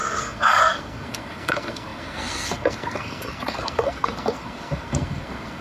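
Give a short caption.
Two hard, hissing breaths out through the mouth.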